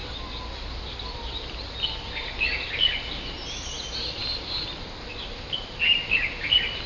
TaoMi Village, Nantou County - Birdsong
Birdsong
Binaural recordings
Sony PCM D100+ Soundman OKM II
Puli Township, Nantou County, Taiwan